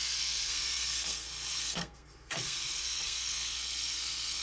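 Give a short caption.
Stovetop pressure cooker hissing steadily as steam escapes through its lid valve.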